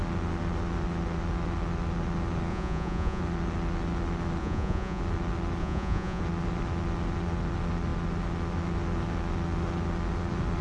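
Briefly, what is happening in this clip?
Quicksilver Sport 2S ultralight aircraft's engine and propeller running at steady power, the pitch unchanging throughout.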